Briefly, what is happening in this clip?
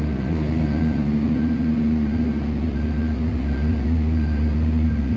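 Mobile harbour crane's diesel power unit running with a steady low drone while it holds a suspended load.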